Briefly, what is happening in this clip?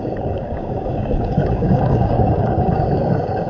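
Muffled bubbling and rumble of scuba divers' exhaled air bubbles, heard underwater through a camera housing.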